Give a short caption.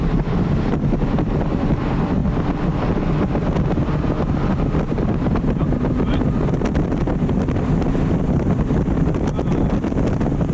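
A 2012 Porsche Cayman R's flat-six engine running hard at high revs at track speed, heard from inside the cabin, with steady wind and road noise over it.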